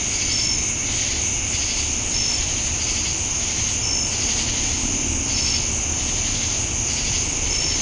A few minutes of ambiance, mostly crickets and cicadas, at around 10:00 PM on August 10, 2018, recorded in Jamestown, NC with an iPhone 8 and Shure MV88.